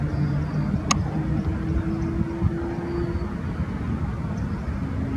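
Steady low outdoor rumble carrying a faint engine-like hum that shifts in pitch, with a single sharp click about a second in.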